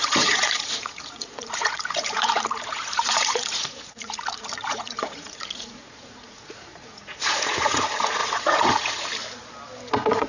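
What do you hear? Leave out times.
Water splashing and trickling in a plastic basin as leafy herbs are washed and stirred by hand, in two spells with a quiet gap between.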